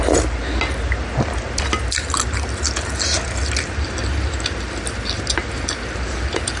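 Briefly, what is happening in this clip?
Close-miked eating of bakso meatball soup: wet chewing of meatballs, beef tendon, beef fat and corn vermicelli, with sips of broth from a spoon and many small mouth clicks.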